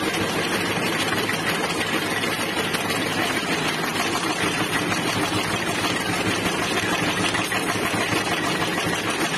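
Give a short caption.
Washer punching press running steadily: a continuous fast mechanical clatter over a low machine hum.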